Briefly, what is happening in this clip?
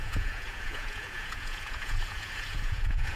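River water rushing around a raft, with a heavy, uneven low rumble underneath and a few brief sharp sounds.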